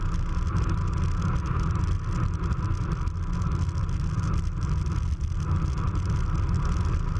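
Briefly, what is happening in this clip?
Steady, loud wind rumble over the microphone of a bicycle-mounted camera on a fast road descent.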